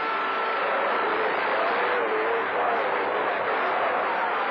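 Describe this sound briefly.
CB radio receiving long-distance skip on channel 28: a dense bed of static with faint, garbled voices too weak to make out, and short steady whistling tones at several pitches coming and going.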